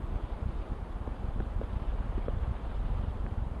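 Wind buffeting the microphone outdoors: an uneven low rumble with a faint hiss over it.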